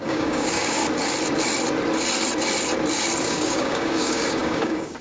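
Wood lathe running while a chisel cuts shallow grooves into the face of a spinning oak disc. The cutting hiss swells and fades several times, and the sound stops about four and a half seconds in.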